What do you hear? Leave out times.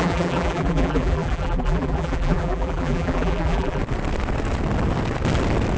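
Steady wind rush buffeting a helmet-mounted microphone while riding a snowmobile at speed, with the sled's engine running underneath.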